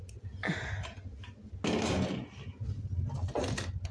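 Metal knocks and scraping from a heating stove's door being handled. The loudest is a sharp clatter about two seconds in, with a smaller knock just before one second and another near three and a half seconds.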